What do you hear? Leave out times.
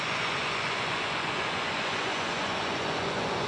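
Boeing 737-400's CFM56-3 turbofan engines running at taxi power as the airliner taxis past and away.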